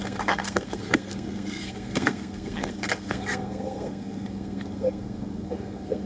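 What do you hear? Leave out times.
Plastic bubble wrap crinkling and rustling as it is handled and cut open.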